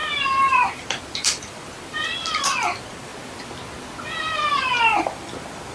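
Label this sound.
cat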